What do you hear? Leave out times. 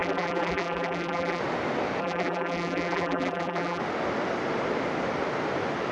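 Steady rush of a fast-flowing mountain river, an even hiss of running water without breaks.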